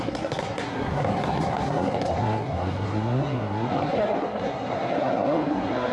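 Rally car's engine accelerating away hard through the gears on a gravel stage, the revs rising and dropping back with each upshift. A rapid string of sharp cracks in the first second, then the engine fades into a steady rush.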